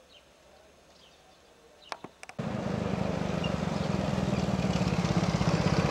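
Small step-through motorcycle engine running as the bike rides up, starting suddenly about two and a half seconds in with a fast, even putter and getting louder as it approaches.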